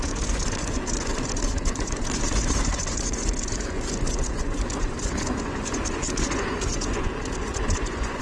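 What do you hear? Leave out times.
Ibis Ripmo AF mountain bike riding fast over a rough dirt trail: steady tyre noise on dirt and gravel, with many small knocks and rattles from the bike over the rough ground, and wind rumble on the camera microphone.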